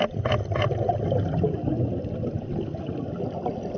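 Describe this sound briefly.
Underwater sound during a scuba dive.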